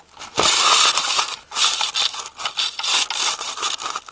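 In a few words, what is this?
handling noise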